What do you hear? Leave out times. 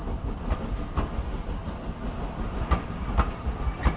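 Steam locomotive hauling a passenger train, approaching and passing close by.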